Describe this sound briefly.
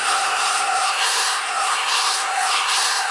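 Battery-powered desktop cleaner (Sonic 'Suzy') running with a steady motor whine while its brushes scrub across a cloth mouse pad, a rough rubbing noise.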